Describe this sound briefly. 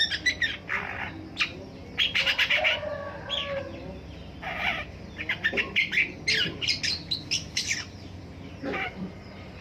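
Long-tailed shrike (pentet) singing in runs of quick, varied chirps and chatter.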